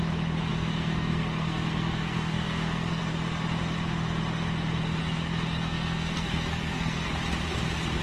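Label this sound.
tractor snowblower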